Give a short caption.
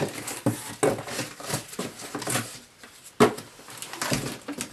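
Rummaging in a cardboard shipping box: cardboard flaps and packing material rustling and scraping in irregular bursts.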